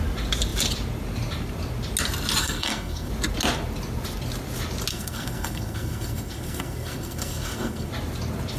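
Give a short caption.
Small tools and materials being handled on a workbench.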